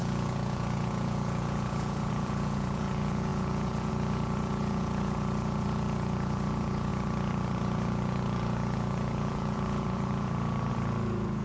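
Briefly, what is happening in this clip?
Small motorboat's engine running steadily, heard close up from on board.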